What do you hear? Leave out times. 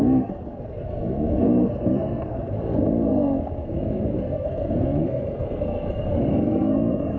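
Enduro dirt-bike engines revved in short repeated bursts, the pitch rising and falling again and again as the bikes are worked up a steep, muddy forest climb.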